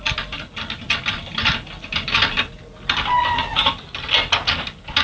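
Irregular clicking and scraping of hands handling toilet fittings close to the microphone, with a brief squeak about three and a half seconds in.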